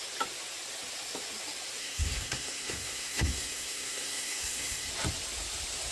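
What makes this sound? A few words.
bamboo working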